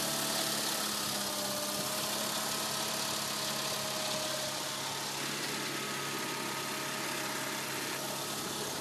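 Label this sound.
tractor engine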